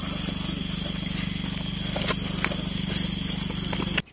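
Steady mechanical hum of a running motor, which cuts off suddenly near the end.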